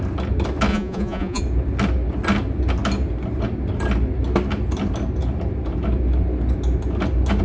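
Irregular clicks and ticks from an opened-up computerized embroidery machine's needle and hook mechanism as its handwheel is turned slowly by hand, over a steady low hum.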